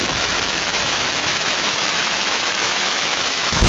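Aerial fireworks crackling: a loud, dense sizzle of many tiny pops from bursting stars, with another bang a little before the end.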